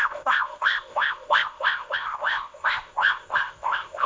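An animal's rapid, repeated yelping calls, about four a second, each rising then falling in pitch.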